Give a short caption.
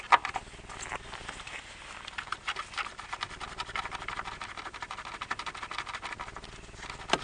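Socket ratchet on an extension bar clicking in quick runs as a 13 mm nut holding the battery retaining bracket is undone, with scattered single clicks and knocks of the tool against the metal.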